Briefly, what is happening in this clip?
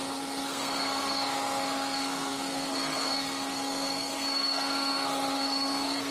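A 1960s Dateline DLMD hairdryer running at its only speed and heat setting. Its blower fan gives a steady hum with a thin high whistle over a rush of air.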